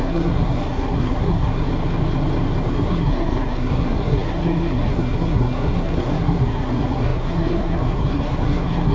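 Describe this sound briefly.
Interior sound of a Mercedes-Benz O530 Citaro G articulated city bus under way: a steady engine hum with even road and cabin noise.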